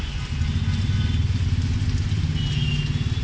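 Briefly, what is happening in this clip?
Outdoor city-park ambience.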